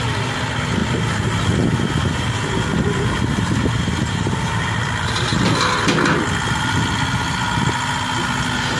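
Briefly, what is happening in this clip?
Tanikaya Megatron HT88 tracked combine harvester's engine running steadily as the machine drives down steel loading ramps and onto the road, with a few knocks along the way.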